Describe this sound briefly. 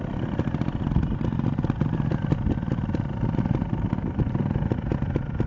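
Trials motorcycle engines running close by, revving up and falling back again and again as the bikes work over rough ground.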